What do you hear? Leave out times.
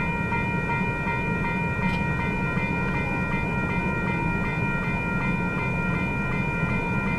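Low, steady rumble of an approaching freight train.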